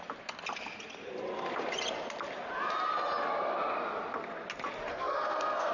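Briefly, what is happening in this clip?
Rapid sharp clicks of a table tennis ball striking rubber-faced bats and the table in a fast rally.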